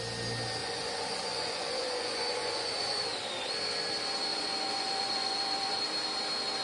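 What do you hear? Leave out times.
Cordless drill boring a 26 mm hole in a wooden board with a Bosch bit.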